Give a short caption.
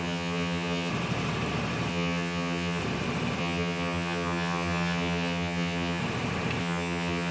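Steady engine hum and road noise heard inside the cabin of a moving vehicle on a paved highway.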